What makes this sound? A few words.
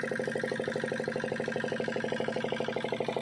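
boat engine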